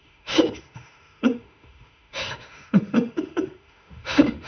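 A woman laughing softly in several short chuckles with breaths between them, a quick run of them about three seconds in.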